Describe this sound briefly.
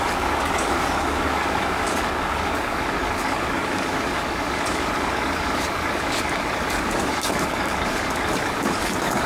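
Rear-loading garbage truck running.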